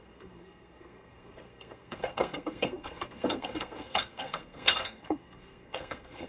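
Heavy camouflage fabric rustling and scraping in irregular bursts as it is worked by hand under a sewing machine needle that has jammed in it. It starts about one and a half seconds in and is loudest about four and a half seconds in.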